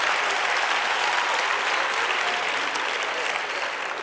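A large indoor congregation applauding, a steady patter of many hands clapping that fades slowly toward the end.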